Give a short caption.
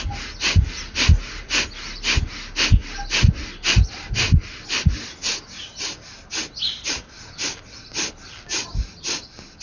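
A woman doing Kapalabhati breathing.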